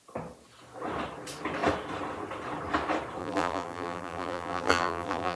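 Hoover H-Wash 300 Plus front-loading washing machine: after a short clunk, the drum starts turning about half a second in, and the wet laundry tumbles and sloshes in the soapy water with repeated thuds and knocks.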